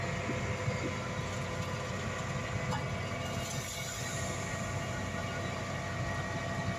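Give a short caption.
Diesel engines of a dump truck and an asphalt paver running steadily, with a constant high whine layered over the engine noise, while the truck tips its bed to feed asphalt into the paver's hopper.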